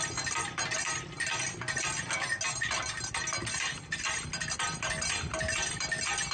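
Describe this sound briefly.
Sugarcane juice crusher running, its ridged steel rollers crushing cane, with a continuous rapid metallic clinking and jingling.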